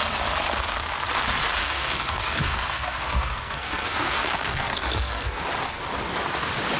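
Wind buffeting the microphone in gusts, over a steady patter of seawater draining off a wet boat trailer onto shingle.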